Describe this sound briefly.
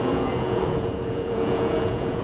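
Osaka Municipal Subway 20 series electric train standing at the platform.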